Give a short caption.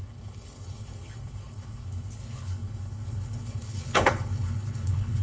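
Kitchen noise at a charcoal grill while skewered fugu milt is handled and grilled.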